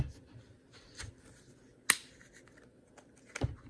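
Handling noise from a plastic yogurt cup being opened close to the microphone: four sharp clicks and knocks, spaced about a second apart.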